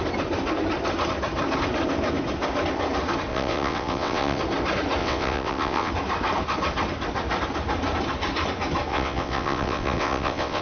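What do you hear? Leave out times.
Narrow-gauge steam-hauled freight train running, heard from one of its open cars: a steady rumble and clatter of the cars on the rails.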